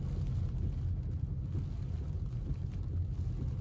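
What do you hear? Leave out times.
Steady low rumble of a car driving on a rain-soaked road, heard inside the cabin, with the hiss of tyres on wet pavement and rain hitting the car.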